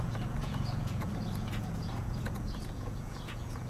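Hand hex driver working a bolt loose on a motorcycle's rear bodywork: a run of light, irregular clicks of the tool against metal, with one sharper click near the end, over a steady low background hum.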